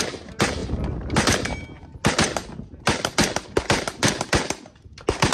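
A Heckler & Koch rifle firing strings of quick shots, several a second, with short pauses about one and a half seconds in and again about four and a half seconds in.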